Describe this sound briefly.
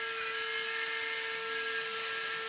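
Homemade CNC machine cutting a wooden sign: the spindle runs with a steady high whine as the bit cuts the board. Beneath it, low tones glide up and down over and over as the machine's axes speed up and slow down.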